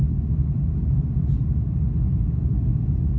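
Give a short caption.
Steady low rumble inside the cabin of a Boeing 747-400 climbing after takeoff: engine and airflow noise, heard from a window seat behind the wing.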